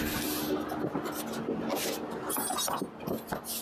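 Snowmobile's plastic side panel being slid back on and pressed into place by hand: plastic rubbing and scraping at the start, then scattered sharp clicks and knocks, with a short rasp about two and a half seconds in.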